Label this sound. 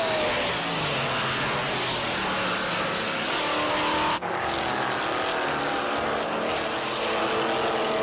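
race car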